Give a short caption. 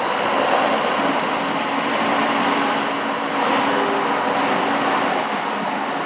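Bucket truck's engine running with the PTO-driven hydraulic pump working as the aerial boom is lowered: a steady drone with several held whining tones.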